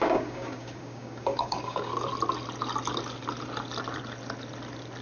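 Soju tipped from a small glass onto ice with a brief splash, then beer poured from a glass bottle into the glass, glugging and fizzing as it foams, the filling note rising slightly as the glass fills.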